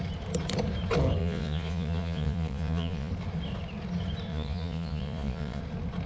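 Steady low rumble of wind and road noise while riding a bicycle, with a few sharp clicks about half a second in, the loudest one ringing briefly.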